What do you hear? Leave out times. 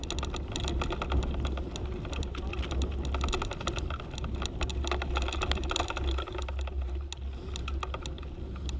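Mountain bike jolting over a dirt singletrack, heard through a handlebar-mounted camera: a continuous clatter of small clicks and rattles over a steady low rumble.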